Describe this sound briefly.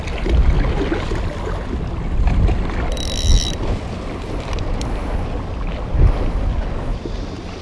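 Wind buffeting the microphone in uneven gusts over the wash of the sea against a concrete breakwater.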